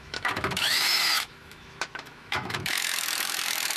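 Cordless drill with a socket spinning the wheel nuts off a car's front wheel, in two runs: a short burst of about a second near the start, then a longer run from about three seconds in. The motor's pitch rises and falls with each run, and a few clicks of the socket on the nuts come between the runs.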